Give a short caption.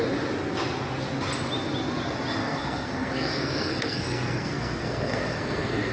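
Low room noise with a few faint light taps as a clear plastic ruler is handled and set against the potentiometer wire beside the jockey.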